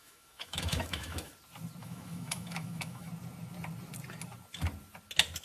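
Small metal lathe mechanism moving: a scrape about half a second in, then a steady low, gritty mechanical rumble with scattered sharp clicks.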